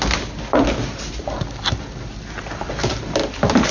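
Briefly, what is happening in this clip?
Light scattered knocks and scrapes of loaf pans being lifted off a wire oven rack with silicone oven mitts and set down on a countertop.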